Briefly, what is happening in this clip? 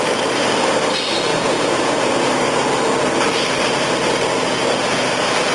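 Engine of a Plasser & Theurer track-maintenance machine running steadily.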